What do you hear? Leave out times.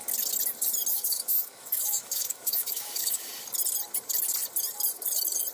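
Large aluminium pot of rice porridge bubbling on a gas stove over a steady hiss.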